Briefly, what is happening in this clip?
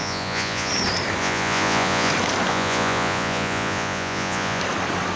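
Small sea waves washing onto a pebble beach, a steady surf noise, with wind on the microphone.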